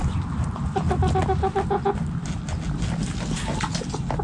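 Hens clucking, a quick run of short, even notes about a second in, among sharp clicks and scratching as the chickens peck and scratch in dry dirt close by.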